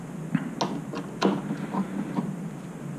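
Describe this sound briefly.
A few light, scattered clicks and taps, irregular and sparse.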